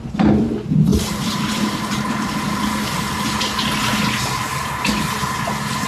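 A single knock, then water starts running steadily about a second in, with a thin steady tone over it: a handheld shower sprayer running water over a dog in a portable dog bathtub.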